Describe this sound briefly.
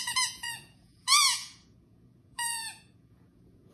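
Squeaky dog toy being squeezed.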